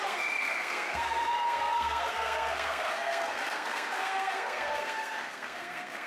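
Audience applauding, with a few voices in the crowd, dying away near the end.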